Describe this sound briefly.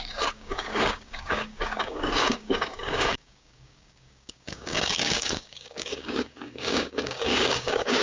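Close-miked crunching and chewing of soft shaved ice: dense crisp crackling as the frozen slab is bitten and chewed, with a few louder bites breaking off chunks.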